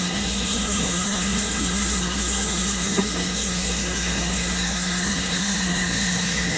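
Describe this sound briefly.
High-output air pump running with a steady electric hum. It hangs by its rubber feet and has a silicone hose in its intake to damp vibration.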